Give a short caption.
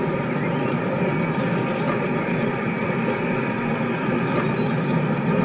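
Added railway sound of a train running: a steady, even running noise.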